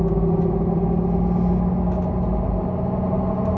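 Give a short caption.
Mercedes-Benz O 530 GL CapaCity articulated bus pulling away, with several whining tones that rise steadily in pitch as it gathers speed: the whine of a broken differential.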